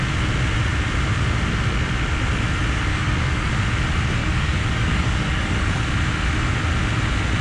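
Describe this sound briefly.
Weight-shift trike ultralight in cruising flight: the steady drone of its engine and propeller, mixed with heavy wind rush on the microphone.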